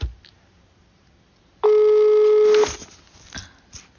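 Telephone ringback tone: one steady beep about a second long, the outgoing call ringing at the other end and not yet answered. This is the Swedish ringback tone, a single pitch of about 425 Hz. A short thump comes near the start.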